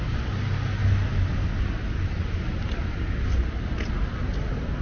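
City street ambience in light rain: a steady low rumble of traffic under an even hiss from the wet street, with a few light ticks between about three and four and a half seconds in.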